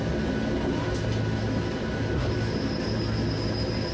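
MBTA commuter rail train running, heard from inside the coach: a steady low rumble and hum. About two and a half seconds in there is a knock, and a thin high steady whine of the wheels begins and holds.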